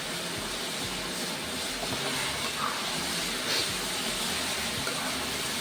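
Pork intestine and pineapple in a dark sauce simmering in a wok, a steady sizzling hiss, with a few soft scrapes of a spatula stirring it from about one and a half seconds in.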